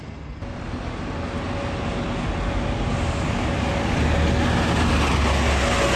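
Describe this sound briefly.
Alexander Dennis Enviro400 MMC double-decker bus approaching and passing close by.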